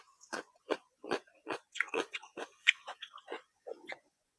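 Close-miked chewing of a mouthful of food, with wet lip-smacking clicks about three or four times a second, stopping about four seconds in.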